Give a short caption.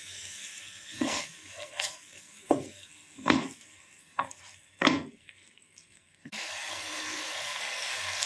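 Vegetables and sauces sizzling in a non-stick wok.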